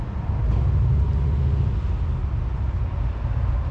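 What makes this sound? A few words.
ambience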